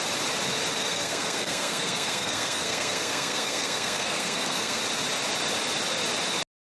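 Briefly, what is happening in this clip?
Fast-flowing flash floodwater rushing down a street, a steady loud rush of water.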